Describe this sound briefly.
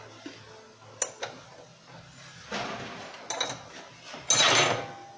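Metal clinking and scraping as a metal puller's hooks are worked onto the hub at the bottom of a washing machine's stainless steel wash basket: scattered light clicks.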